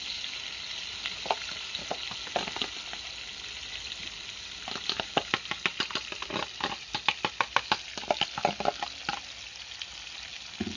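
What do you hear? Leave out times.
Chopped onion, tomato and peppers sizzling in hot cooking oil in a metal pot.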